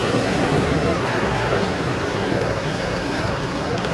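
Steady outdoor background noise: an even rushing hiss with no distinct events or voices.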